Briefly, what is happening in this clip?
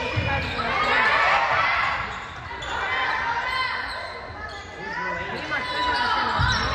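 Volleyball rally in a gymnasium.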